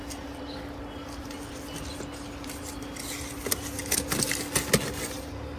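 A few light metallic clinks and knocks from car parts being handled in an engine bay, mostly in the second half, over a steady low hum.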